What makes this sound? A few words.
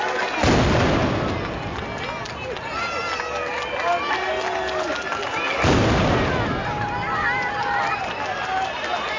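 firecracker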